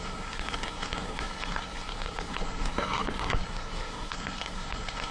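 Vinyl record surface noise from a record player: a steady hiss with scattered crackles and pops, a few louder pops a little past the middle, over a low steady hum.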